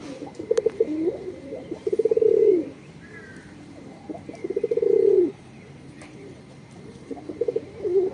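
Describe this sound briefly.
Domestic pigeons and doves cooing.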